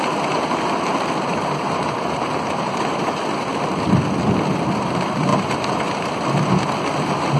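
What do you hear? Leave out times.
Heavy rain falling steadily.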